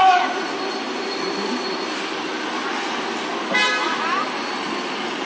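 Street traffic with buses and cars running, under a steady wash of engine and tyre noise, and a short vehicle horn toot about three and a half seconds in.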